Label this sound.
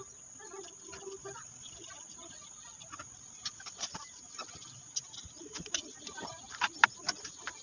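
gas hiss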